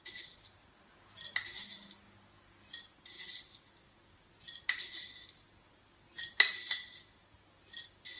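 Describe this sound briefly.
Metal spoon clinking and tapping against a glass jar as dried goji berries are spooned in, a spoonful at a time.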